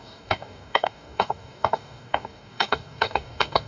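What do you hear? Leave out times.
Small hard plastic toy figures tapping and clicking on a wooden floor.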